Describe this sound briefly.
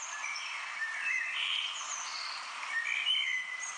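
Many small birds singing and chirping over the steady rush of a fast-flowing river.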